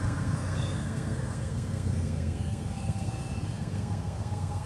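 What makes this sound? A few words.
background rumble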